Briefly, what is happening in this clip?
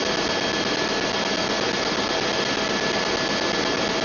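Steady, even hiss with a few faint steady high tones running through it, with no change in level.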